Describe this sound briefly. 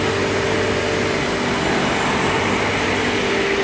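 S3-900 freon refrigeration compressors and their electric motors running together, a steady machinery noise with several humming tones.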